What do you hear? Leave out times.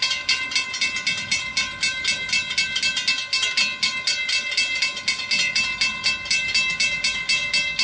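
Railroad grade-crossing bells ringing with rapid, evenly spaced strokes while the gate arms lower, warning of an approaching train.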